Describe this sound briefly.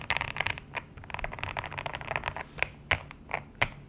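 Typing on a GMK67 mechanical keyboard with KTT Kang White linear switches, GMK Noel clone keycaps, Krytox 205g0-lubed plate-mount stabilizers, case foam and a three-layer tempest tape mod. Keystrokes come in bursts.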